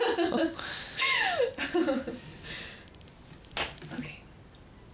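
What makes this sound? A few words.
laughter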